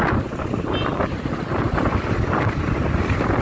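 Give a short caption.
Wind rushing and buffeting against the microphone of a phone carried on a moving vehicle, over engine and road noise.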